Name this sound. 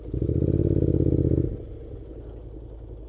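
motorcycle engine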